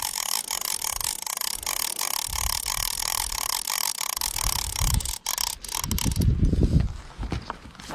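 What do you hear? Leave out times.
A fly reel being cranked, its click-and-pawl ratchet clicking rapidly and evenly as line is wound in on a hooked panfish.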